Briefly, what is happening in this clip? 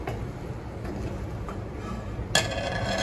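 A wooden spatula working noodles out of a stainless steel karahi.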